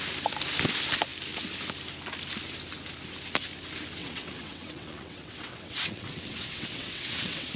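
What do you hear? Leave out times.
Footsteps and the rustle and crackle of dry, drought-curled corn leaves brushing against people walking between the stalks.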